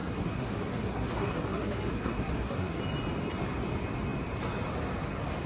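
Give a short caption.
Tokyo Metro 2000-series subway train standing at the platform, its onboard equipment giving a steady hum and noise with a constant high-pitched whine.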